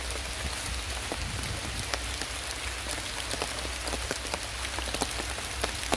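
Rain falling on an umbrella canopy overhead: a steady hiss dotted with many sharp ticks of individual drops, over a steady low rumble.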